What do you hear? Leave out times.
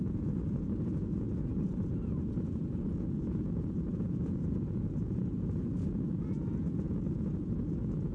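Steady low rumble inside the cabin of a Boeing 737-800 taxiing, its CFM56-7B engines at taxi power and the aircraft rolling along the taxiway.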